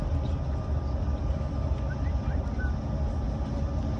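Steady low cabin rumble inside a Bombardier CRJ-700 jet rolling on the ground after landing: rear-mounted turbofan engines and the wheels on the pavement, with a faint steady hum above the rumble.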